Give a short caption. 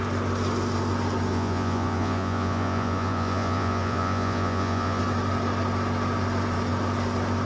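New Holland Fiat 480 tractor's diesel engine running steadily under load, driving a wheat thresher, with the thresher's drum and fan whirring as it threshes. It is one unbroken mechanical drone with a steady pitch.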